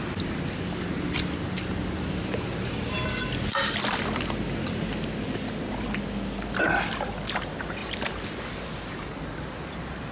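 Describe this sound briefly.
Muddy floodwater running and trickling along the furrows between the crop beds as it keeps flowing into the flooded greenhouse, with a few sharper sounds.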